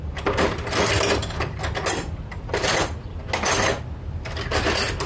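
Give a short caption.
Metal tools or small parts clattering and knocking as they are handled and rummaged through, in several short bouts of rapid clicks.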